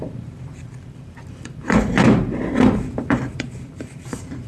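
Knocks and clunks of a rusty vintage Roper Whitney No. C7 hand punch being handled and turned over: four or five sharp knocks come close together from about two seconds in, after a quiet start.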